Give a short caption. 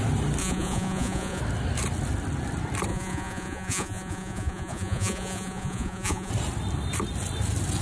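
Steady rumble of street traffic, with scattered sharp clicks and knocks.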